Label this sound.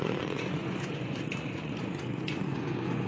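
vehicle engine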